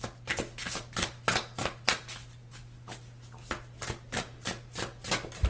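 An oracle card deck being shuffled by hand, the cards snapping against each other in a steady string of short clicks, about three a second.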